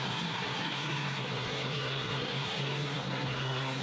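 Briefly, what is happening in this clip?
Off-road 4x4 engines working hard through deep mud: one engine holds a steady, loud drone with small changes in pitch.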